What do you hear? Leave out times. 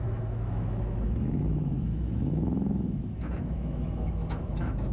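Pickup truck engine running with a steady low rumble while cruising slowly on sand.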